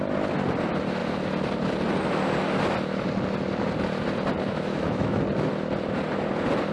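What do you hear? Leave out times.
Wolf Striker 125cc motorcycle's single-cylinder engine running under way at a steady pace.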